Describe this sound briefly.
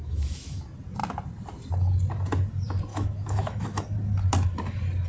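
Toy garbage trucks being handled.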